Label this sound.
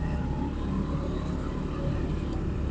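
motorcycle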